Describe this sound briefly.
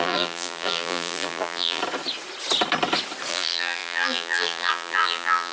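Domestic fowl clucking and calling over and over.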